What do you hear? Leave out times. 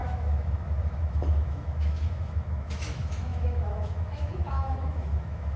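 Glassblowing hot-shop sounds.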